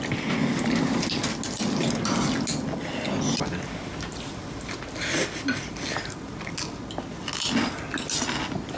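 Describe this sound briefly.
Scattered quiet clicks and taps of tableware, with soft rustling as lettuce leaves are set onto a dinner plate.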